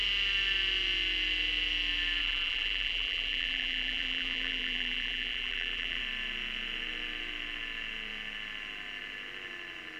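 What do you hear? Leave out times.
Vintage hard disk drive winding down: a whine of many tones, all sliding slowly lower in pitch as the sound fades, the sign of the spindle motor coasting to a stop.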